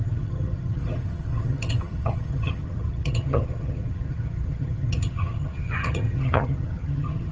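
Computer mouse clicks while answering an on-screen quiz: a handful of sharp clicks a second or two apart, with softer ticks between them, over a steady low electrical hum.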